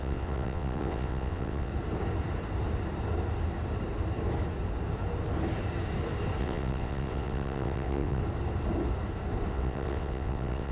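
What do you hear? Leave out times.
Steady running noise of a JR East E233 series electric train heard from inside the car while it travels through a tunnel, with occasional faint clicks from the wheels on the rails.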